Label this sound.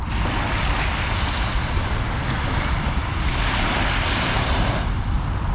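ocean waves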